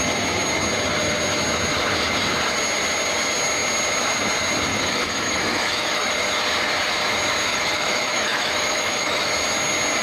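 Handheld vacuum cleaner running steadily, a high motor whine over the rush of suction, as it vacuums dust off the robot vacuum's brush guard. The motor winds down, its pitch falling, as it is switched off at the very end.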